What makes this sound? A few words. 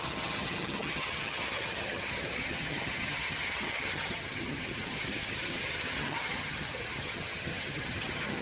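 fountain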